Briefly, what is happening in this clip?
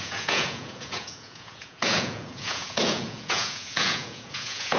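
A hammer struck over and over against a plastered cement wall, knocking chunks off, with crumbling and falling debris after the blows.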